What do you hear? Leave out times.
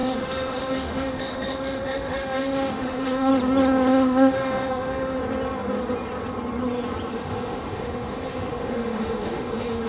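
Honey bees buzzing around an open hive in a steady, pitched hum.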